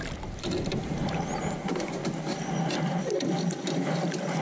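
Collapsible wire-mesh fish basket clinking and rattling as it is lifted and opened to take a crappie, over a steady motor hum.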